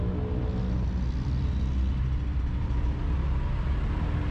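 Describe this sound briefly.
Motorcycle engine running under way, its pitch rising and falling with the throttle, with steady wind and road noise on an action camera's built-in microphone.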